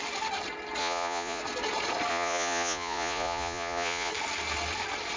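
Shielded metal arc (stick) welding on a steel frame: the arc crackles and sizzles steadily, with a brief louder stretch a little past the halfway point.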